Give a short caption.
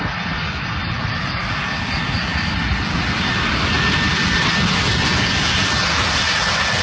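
Jet engines of a Boeing 747 on low final approach, a rushing noise growing steadily louder as it nears.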